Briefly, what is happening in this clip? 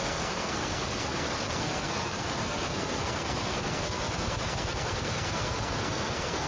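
Steady rush of muddy floodwater pouring down a swollen stream and river, an even noisy wash of sound.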